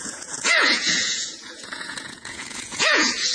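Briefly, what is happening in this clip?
Small long-haired Chihuahua growling and snapping.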